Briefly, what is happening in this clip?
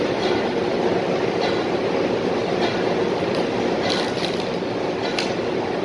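Steady, loud industrial background noise of a factory floor: machinery and ventilation running, with a few faint short clicks.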